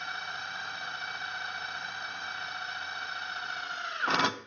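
Milwaukee M18 Fuel Gen 3 impact driver hammering a 7/32-inch titanium drill bit through half-inch-thick steel angle iron: a steady, high buzzing hum. Near the end it dips slightly in pitch and stops as the bit breaks through, followed by two brief loud noises.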